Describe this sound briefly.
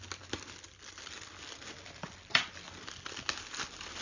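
Plastic parcel wrapping and tape crinkling and tearing as they are cut and pulled open with scissors, with a few sharp snaps.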